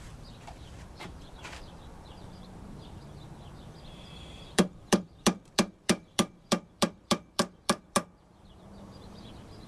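A hammer striking a 19 mm socket set on a U-joint bearing cap held in a vise, driving the cap into the driveshaft yoke: about a dozen quick metallic blows in a steady run of roughly three a second, starting about four and a half seconds in.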